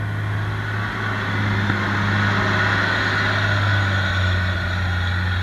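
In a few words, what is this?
wheel loader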